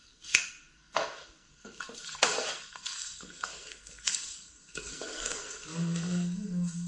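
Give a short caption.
Metal skimmer scraping and clinking against a metal cooking pan as cooked rice is scooped out, in a few separate strokes.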